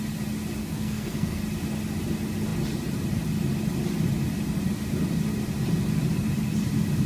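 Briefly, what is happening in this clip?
Small dogs play-wrestling.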